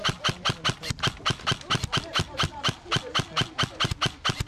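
Airsoft gun on full auto, a steady stream of sharp, evenly spaced shots at about eight a second.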